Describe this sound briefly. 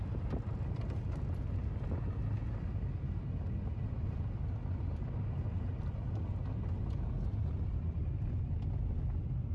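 Car driving on a gravel road, heard from inside the cabin: a steady low rumble of engine and tyres on loose gravel, with a few sharp ticks.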